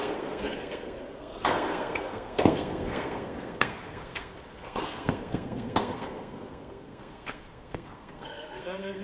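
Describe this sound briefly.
Tennis rally on an indoor court.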